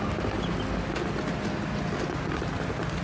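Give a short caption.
A crowd of ducklings pecking at grain on a plate, a dense patter of quick bill taps and clicks.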